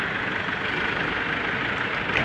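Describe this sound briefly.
Several tractor engines running as a line of tractors pulls away.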